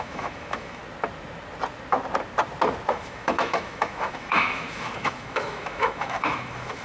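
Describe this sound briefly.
Plastic clips snapping free and a plastic pry tool clicking against the front bumper trim of a third-gen Toyota Tundra as the trim is pried loose.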